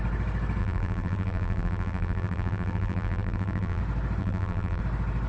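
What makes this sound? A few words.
scooter engine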